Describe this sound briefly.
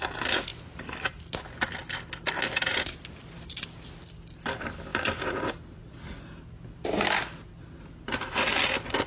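A paper roll of Lincoln pennies is broken open, and the coins clink and slide against each other and a wooden tabletop as they are spread and sorted by hand. The sound comes in bursts of rapid clinks with short pauses between them.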